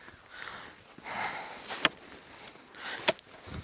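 Footsteps crunching through snow on a frozen lake, with two sharp knocks, about two seconds in and again just after three seconds, of an ice probe jabbed into the ice to test its strength. The ice here is thin and soft, and the probe breaks through to water by the second strike.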